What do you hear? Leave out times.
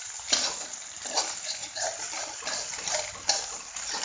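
Scrambled egg, meatballs and sliced sausage sizzling in hot oil in a wok, stir-fried with a metal spatula that scrapes and clinks against the pan in quick irregular strokes.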